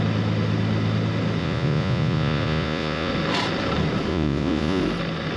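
A vehicle engine idling with a steady low hum that stops abruptly about two and a half seconds in, followed by a single sharp click about a second later.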